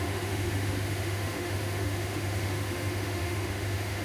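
Beef strips sizzling in a frying pan, heard over a loud, steady, low mechanical hum.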